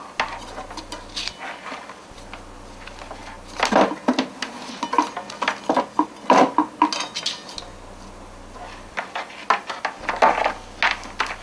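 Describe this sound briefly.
Clicks, knocks and clatter of a portable record player's case being handled: the case's metal catches unfastened, the lid lifted off and set down, and hands on the turntable's platter.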